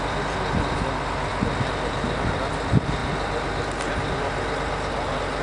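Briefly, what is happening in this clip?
Idling bus engine right behind the microphone: a steady, loud running noise from the bus as it waits to leave, nearly drowning out the interview voices beneath it. A few short knocks and thumps come through it.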